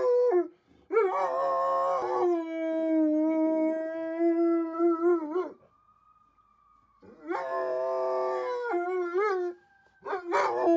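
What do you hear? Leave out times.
A dog howling in response to sirens: four long, drawn-out howls with short pauses between them, most ending in a wavering, yodelling break in pitch.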